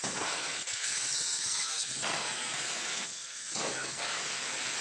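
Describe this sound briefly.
Angle grinder with an abrasive cut-off disc, mounted as a chop saw, cutting through 1x1 square steel tube.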